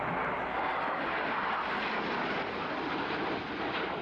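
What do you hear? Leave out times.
Jet engine roar from F-16 fighter jets flying over in formation.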